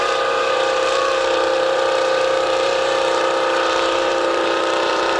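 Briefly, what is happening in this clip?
Tractor engine running steadily under load.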